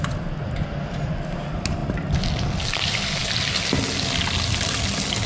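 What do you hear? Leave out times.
Food frying in a hot pan.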